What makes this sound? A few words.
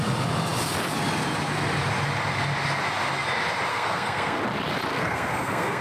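train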